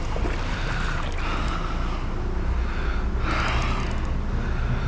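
Heavy breathing, swelling in and out about three times, over steady river water and wind rumble on the microphone while a hooked trout is being played.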